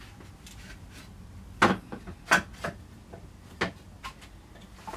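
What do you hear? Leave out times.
Wooden pallet boards knocking and clattering as they are handled and set down, in scattered sharp knocks and short bunches of knocks.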